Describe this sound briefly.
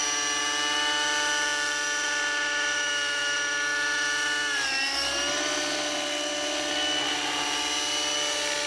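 Radio-controlled model helicopter flying overhead, its engine and rotors giving a steady, high whine of several tones.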